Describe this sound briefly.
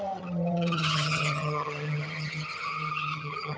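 Nissan Silvia S14 drifting.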